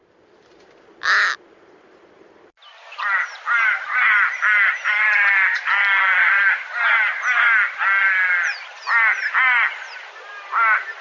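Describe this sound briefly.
Little crow (Corvus bennetti) calling.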